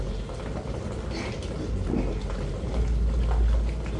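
Steady hiss of rain falling, with small splashes of swimming-pool water; a low rumble comes in about three seconds in.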